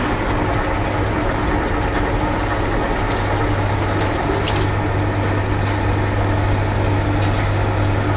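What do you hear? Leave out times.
Electric meat grinder's motor running under load with a steady low hum as it minces lamb meat.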